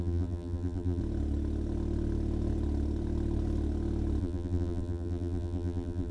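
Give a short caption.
Golf Mk6 GTI's turbocharged four-cylinder through a new BullX exhaust, blipped repeatedly with sharp pops and cracks as the revs drop.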